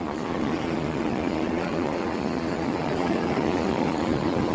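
Steady street traffic noise, with vehicle engines running close by.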